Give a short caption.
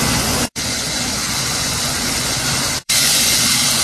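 Spiced masala sizzling and frying in a stainless steel pan as it is stirred with a wooden spatula, a steady hiss while the masala is fried down.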